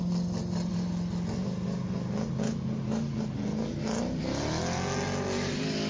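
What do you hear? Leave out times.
Drift cars sliding sideways with engines revving up and down again and again and tyres squealing on the asphalt.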